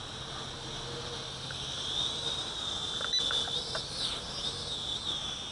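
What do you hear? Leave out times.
High-pitched whine of a distant micro quadcopter's small motors, wavering and bending in pitch as the throttle changes.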